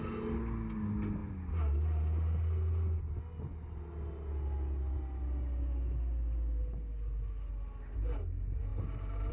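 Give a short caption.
The 1917 Hudson Super-Six's six-cylinder engine runs with a steady low drone as the open car drives along.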